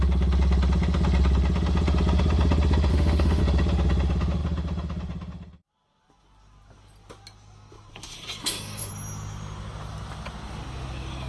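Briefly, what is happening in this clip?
Ignition keys clicking.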